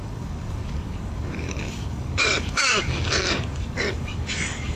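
Hooded crows cawing: a run of about five short caws starting a little over two seconds in, the second one the loudest.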